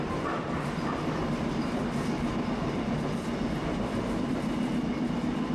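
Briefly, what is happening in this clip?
Seoul Subway Line 1 train running, heard from inside the passenger car: a steady loud rumble of the car on the track, with faint steady tones and a few scattered clicks.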